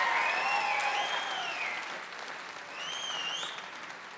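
Theatre audience applauding, the clapping dying away over a few seconds, with a couple of high rising-and-falling calls from the crowd over it.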